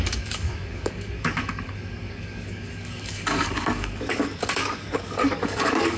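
Knife blade scraping the skin of cow legs in short strokes, giving sharp scrapes and clicks: a few scattered strokes at first, then a quick run of them in the second half, the loudest about five and a half seconds in.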